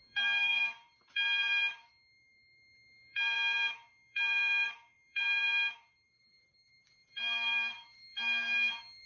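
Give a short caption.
Fire alarm horns sounding the temporal-three evacuation pattern.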